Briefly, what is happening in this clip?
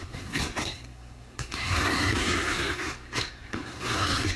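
Cardboard shipping box being opened by hand: a run of sharp clicks and taps.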